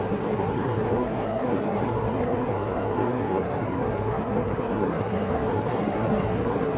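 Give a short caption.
Steady road noise inside the cabin of a 2021 Ford Bronco two-door hard top cruising at about 45–50 mph, measuring about 62 dB(A), with a faint steady hum underneath.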